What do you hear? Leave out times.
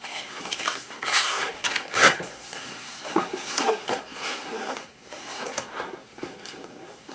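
Cardboard box being opened and emptied by hand: flaps pulled open, cardboard scraping and knocking, and a projector in inflated plastic air-column packaging slid out with plastic rustling. Irregular rustles and sharp knocks.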